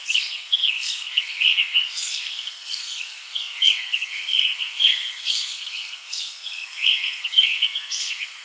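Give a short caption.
Songbirds chirping and singing, a dense run of short, overlapping calls over a faint steady hiss.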